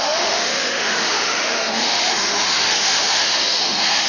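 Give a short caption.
Tuff truck's engine, loud and revving hard, its pitch rising and falling again and again as the throttle is worked on a dirt obstacle course.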